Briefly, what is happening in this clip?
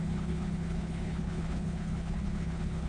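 Ferrari F430's 4.3-litre V8 idling steadily while stopped in traffic, heard from the open cockpit.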